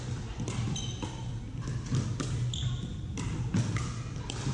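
Pickleball paddles hitting a plastic ball and the ball bouncing on the hardwood court: an irregular series of sharp pops, two to three a second, over a steady low hum, with a few brief high squeaks.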